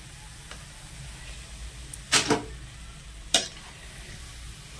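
A utensil clinks against the frying pan as fried corn kebabs are lifted out of the hot oil: a quick double clink a little over two seconds in, and one more about a second later.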